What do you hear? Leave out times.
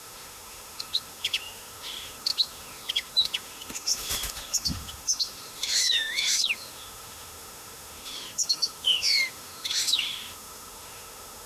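European goldfinches and common linnets calling: many short chirps and twitters, coming in irregular clusters.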